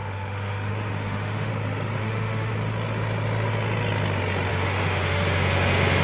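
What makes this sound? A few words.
tractor engine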